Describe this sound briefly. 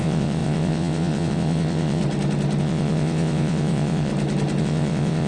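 Multi-needle computerized embroidery machine (CNY two-head, 12-needle) stitching a cap, its needle bar running as a fast, even mechanical chatter.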